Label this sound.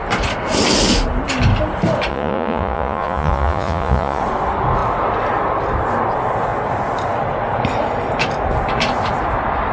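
horse hooves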